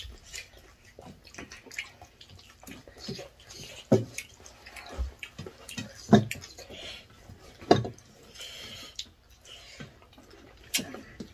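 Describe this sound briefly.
Two people eating spicy chicken drumsticks and rice by hand, close to the microphone.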